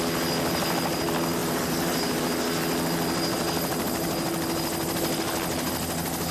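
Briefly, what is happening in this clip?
Bell 206 JetRanger turbine helicopter running close by as it hovers and touches down: a steady high turbine whine over the engine and rotor noise.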